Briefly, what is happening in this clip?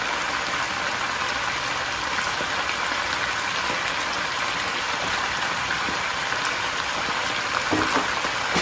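Diced pork simmering in a wok in a little water and oil: a steady bubbling sizzle.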